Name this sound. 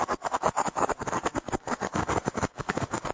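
vehicle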